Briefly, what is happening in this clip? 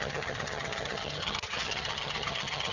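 Engines of vintage green-and-yellow John Deere tractors running as they drive slowly past at low revs.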